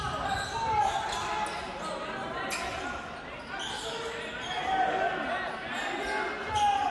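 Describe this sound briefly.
Gym crowd noise at a basketball game: spectators calling out and cheering over the thump of a dribbled basketball.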